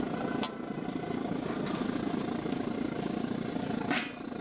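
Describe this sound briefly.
Medu vadas deep-frying in a kadai of hot oil, with small crackles over a loud, steady low roar that never lets up.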